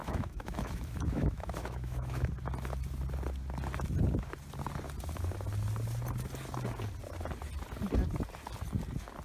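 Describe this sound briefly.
Footsteps crunching through deep, fresh snow, irregular steps, over a steady low rumble on the microphone.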